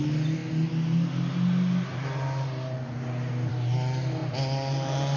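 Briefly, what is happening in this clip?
Historic racing car engines revving hard and accelerating up a hill climb course, several cars passing one after another. The pitch climbs, drops back and climbs again.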